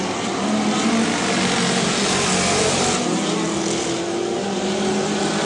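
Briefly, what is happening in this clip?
Several race car engines running at speed around a dirt oval, their engine notes rising and falling as the cars accelerate and lift off.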